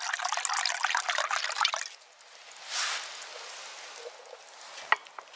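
Red wine poured from a bottle into a wooden cup, a trickling pour that stops sharply about two seconds in. A single short knock follows about five seconds in.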